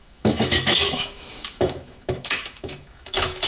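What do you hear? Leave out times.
A handheld power tool, such as a cordless ratchet or drill, runs in several short bursts, with clinks of metal tools in between, as it backs out the bolts of the engine's rear main seal housing.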